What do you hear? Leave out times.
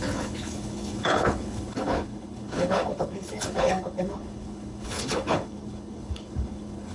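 Kitchen clatter: dishes, a bowl and utensils knocking and scraping, with a knife cutting a vegetable over a bowl, over a steady low hum.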